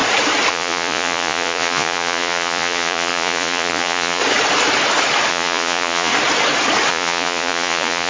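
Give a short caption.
Steady rushing water, an even hiss that holds at one level with no separate rise and fall of waves.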